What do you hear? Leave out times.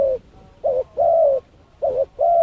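Spotted dove cooing.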